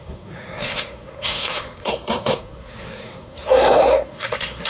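A plastic spoon scooping food out of a plastic bag into a tortilla: soft crinkling of the bag and several sharp clicks of the spoon about two seconds in, with more rustling and clicks near the end.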